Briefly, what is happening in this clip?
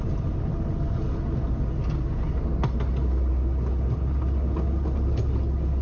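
A moving vehicle running steadily, a continuous rumble with frequent irregular clicks.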